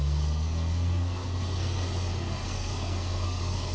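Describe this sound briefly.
Steam locomotives standing ready to depart, not yet under way: a steady low hum with a hiss over it.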